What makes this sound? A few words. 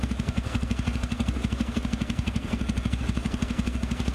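motorcycle engine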